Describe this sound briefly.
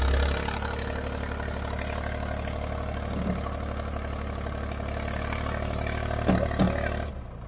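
The diesel engine of an old Ford 4500 backhoe, revived after sitting unused for years, running steadily at idle.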